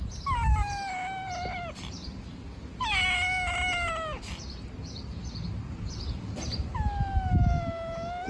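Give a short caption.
A cat meowing over and over.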